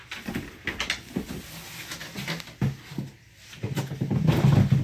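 Rustling, scraping and light knocks of cardboard and packed goods as someone rummages through a shipping box, louder for about a second near the end.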